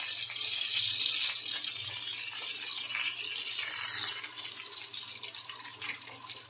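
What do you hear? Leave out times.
Cooking oil sizzling in a hot steel pan.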